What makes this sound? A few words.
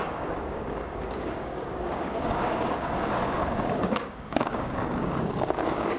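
skateboard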